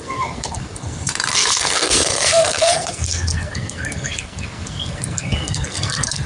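Roasted maize cob crunching as it is broken and bitten. The crunch is loudest for about a second and a half, starting about one and a half seconds in, and is followed by faint chewing.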